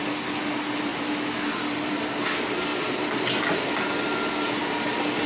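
Steady low hum of a running kitchen appliance, with a few light clicks and knocks about two and a half to four seconds in.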